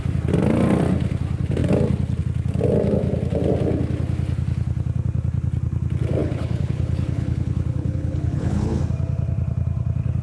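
ATV engine running steadily at an even pitch, with no revving.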